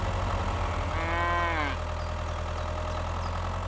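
Steady low engine hum with a single drawn-out animal call about a second in, its pitch rising and then falling, in the manner of a cow's moo.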